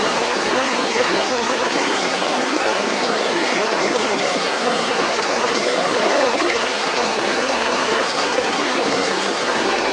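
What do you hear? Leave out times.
Small rocky stream running: a steady, even rush of flowing water.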